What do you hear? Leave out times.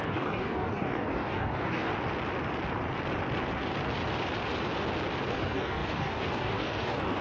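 Steady wind rush on the microphone of a motorcycle being ridden along a road, with the bike's engine and tyre noise mixed in.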